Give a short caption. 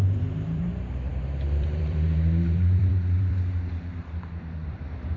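Low rumble of an approaching freight train's diesel locomotive.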